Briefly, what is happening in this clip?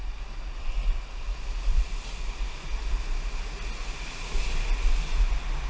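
Whitewater rapids rushing and crashing around a stand-up paddleboard, in a steady, surging roar with heavy low rumble and buffeting on the board-mounted camera's microphone.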